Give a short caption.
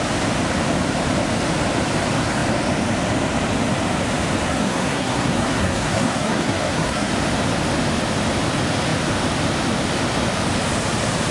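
High Falls of the Pigeon River, a waterfall of some 130 to 150 feet, pouring over a rock cliff into a gorge: a loud, steady rush of falling water spread evenly from deep to high.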